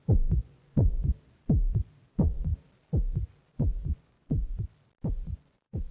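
A heartbeat, slow double lub-dub thumps about 85 a minute, fading out steadily.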